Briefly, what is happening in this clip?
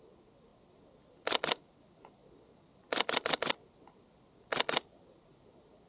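Sony A7 III camera shutter firing in short bursts.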